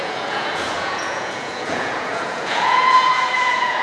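Gymnasium din of voices and chatter with a ball bouncing. Near the end a steady held tone of about a second and a half rises above the rest.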